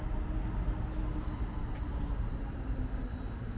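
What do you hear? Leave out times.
Low, steady rumble of road traffic and vehicle engines at a roadside.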